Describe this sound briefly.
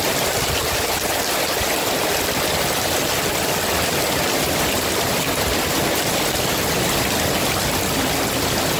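Heavy rain falling steadily.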